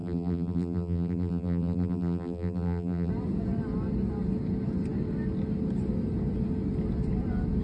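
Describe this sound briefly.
Steady jet airliner cabin noise while the plane taxis, a low rumble with a steady hum from the engines, and faint passenger voices murmuring underneath.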